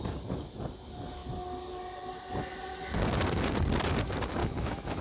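Mumbai suburban electric train running, with a steady tone over the rumble. About three seconds in, the wheels start a much louder, dense clattering and rattling over the rails.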